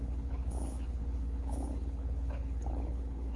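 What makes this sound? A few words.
cat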